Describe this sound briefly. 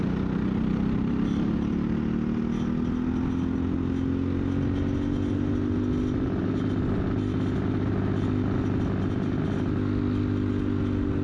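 Briggs & Stratton LO206 single-cylinder four-stroke kart engine running at racing speed.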